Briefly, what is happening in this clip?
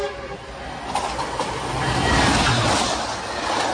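Amtrak Pacific Surfliner passenger train passing close by, its bilevel cars' wheels clattering over the rail joints in a regular clack.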